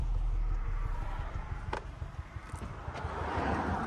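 Volkswagen Golf R (Mk7) on the move, a steady low drone of engine and road noise, with a rougher, pulsing rumble growing near the end.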